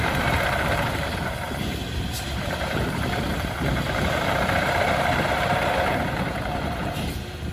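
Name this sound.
excavator engine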